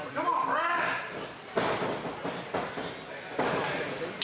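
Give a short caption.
Spectators shouting and calling out around a wrestling ring, broken by several sudden thuds and smacks of wrestlers striking each other and hitting the ring mat.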